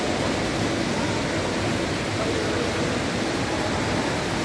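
Steady, even rush of water from a small indoor fountain.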